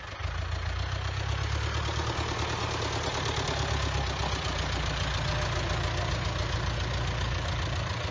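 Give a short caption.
Diesel engine of an International Harvester 785 tractor running as the tractor drives along a track toward the listener.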